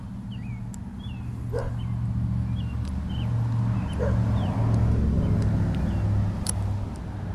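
Low vehicle engine rumble that swells and fades through the middle, with small birds chirping and a dog barking twice.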